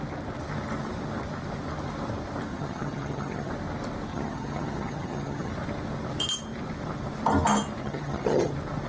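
Chop suey vegetables cooking in an aluminium wok with a steady hiss as the flour-and-butter thickener goes in. Near the end come three sharp clinks of a utensil against the wok, about a second apart.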